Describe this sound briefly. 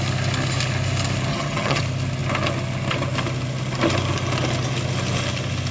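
Mahindra Oja 2130 4WD tractor's diesel engine running steadily under load, driving a Shaktiman mini flail mulcher that shreds coconut fronds and farm waste, with frequent sharp cracks and knocks as the material is hit.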